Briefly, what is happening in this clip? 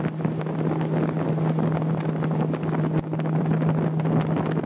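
Motorboat engine running at a steady speed with a constant low hum, under heavy wind noise on the microphone as the boat moves.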